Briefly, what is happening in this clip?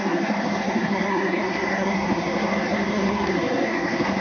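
G-scale model SD45 diesel locomotives running on garden-railway track, giving a steady mechanical drone with a constant pitch and a higher whine over it.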